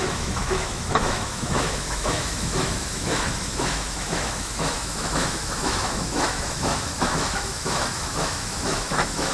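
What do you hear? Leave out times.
Steam-hauled passenger train running, heard from a carriage window: a steady rumble with quick, regular clicks of the wheels on the track.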